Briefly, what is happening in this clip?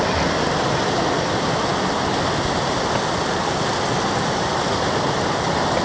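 Small mountain creek cascading over rocks: a steady rush of water.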